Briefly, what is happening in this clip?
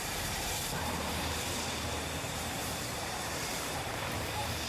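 Victorian Railways K class 2-8-0 steam locomotive hissing steam steadily as it is turned on a turntable, with an occasional sharp click.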